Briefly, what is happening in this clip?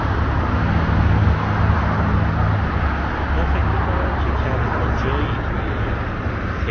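Steady highway traffic noise, a continuous flow of cars passing below with a low engine and tyre rumble.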